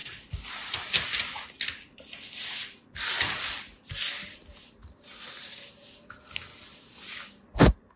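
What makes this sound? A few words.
kinetic sand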